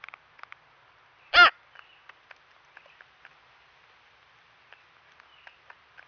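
An American crow gives one loud, short caw about a second in. Around it, scattered light clicks of crows' beaks picking black sunflower seeds off a wooden log.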